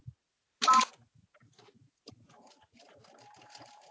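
A Brother sewing machine running for a quarter of a second, a few stitches about a second in, with a faint click just before. Then near silence with faint scattered ticks.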